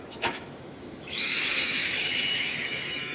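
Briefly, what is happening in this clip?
Steel welding test strap ground on a stationary abrasive grinder: a couple of sharp knocks.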